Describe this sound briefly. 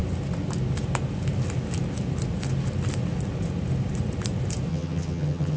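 Two rabbits chewing dried kudzu leaves.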